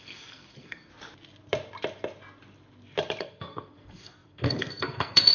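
Salt poured from a steel cup into a stainless steel stockpot of water, followed by a few sharp metal clinks. Near the end a beer bottle is opened with a bottle opener: the cap comes off with a short, loud hiss of escaping gas.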